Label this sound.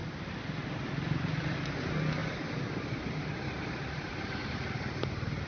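traffic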